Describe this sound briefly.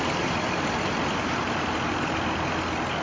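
Pickup truck towing a small trailer driving along the street, a steady engine and road noise.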